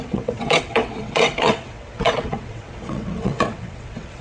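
Pots and kitchen utensils clattering off to the side: a run of about six sharp knocks and clinks, the loudest close together in the first two seconds and fainter ones after.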